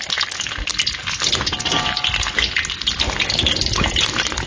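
Peeled almonds frying in hot desi ghee in a kadhai, a steady dense crackle and sizzle.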